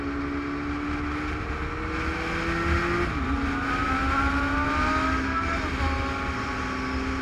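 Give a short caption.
Motorcycle engine running at road speed under the rush of wind on a helmet-mounted camera, its pitch stepping up and down with throttle and gear changes.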